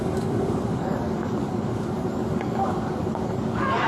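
Open-air cricket-ground ambience: a steady low hum with a few faint clicks and a single sharp knock about three seconds in. Players then burst into a loud shouted appeal right at the end.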